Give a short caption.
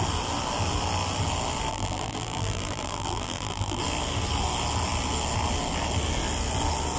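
Electric dog clippers running with a steady buzz as they shave through a dog's coat.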